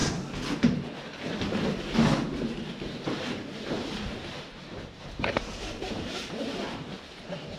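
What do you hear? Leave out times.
Rustling clothing and clinks and knocks of caving rope gear (descender, karabiners) as a caver handles a rope at the head of a shaft, with indistinct voices.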